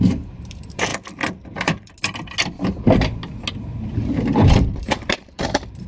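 Sharp clicks and jangling rattles throughout, with a louder, deeper thump about four and a half seconds in as a Toyota 4Runner's door is unlatched from its inside handle and swung open.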